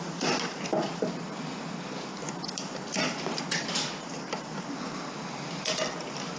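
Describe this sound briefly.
Metal scrap parts clinking and knocking as they are handled and pried apart, in irregular sharp taps, some in quick clusters of two or three.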